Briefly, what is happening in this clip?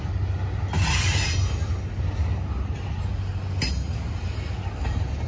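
Double-stack intermodal freight train rolling past, a steady low rumble of wheels on rail.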